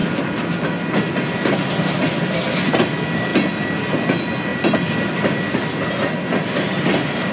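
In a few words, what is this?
freight train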